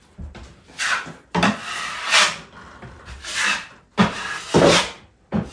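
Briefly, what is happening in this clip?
Steel drywall knife scraping joint compound across drywall over screw holes, in about ten short, uneven strokes with brief pauses between them.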